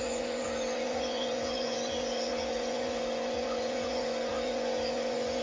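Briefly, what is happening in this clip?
Benz BZ-8548 electric pressure washer running steadily at its factory setting with the stock spray gun spraying: a constant motor hum-whine over the hiss of the water jet.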